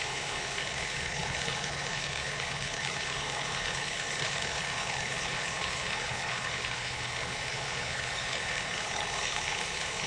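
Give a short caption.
Sherline CNC mill's end mill cutting an aluminium plate at a slow feed: a steady cutting noise with a high whine, over the hum of the spindle and stepper motors.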